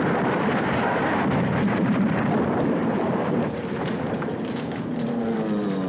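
An aircraft crashes and explodes: a long, loud blast of noise that eases about three and a half seconds in. After that an aircraft engine drone comes in, its pitch slowly falling.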